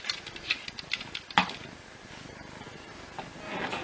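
Hard plastic chassis of a Vax Blade floor head clicking and knocking as it is handled and set down on a wooden table: a quick run of light ticks, then one louder knock about one and a half seconds in, and a soft rustle near the end.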